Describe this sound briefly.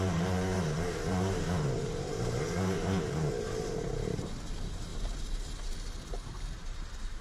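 Chinese pocket-bike minibike's small two-stroke engine running and being revved, its pitch rising and wavering.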